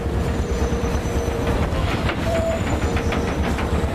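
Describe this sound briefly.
Steady low rumble of a moored harbour shuttle boat's engine running, with a faint steady hum over it and a few light knocks.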